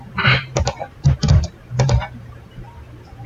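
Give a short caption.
Computer keyboard typing and mouse clicks: quick, light key presses and clicks in two runs.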